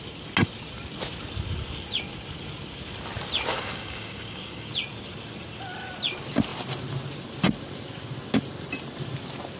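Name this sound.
hammer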